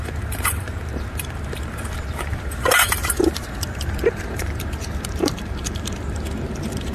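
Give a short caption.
Meerkats chewing and biting live loaches from a steel bowl: scattered short crunches and clicks.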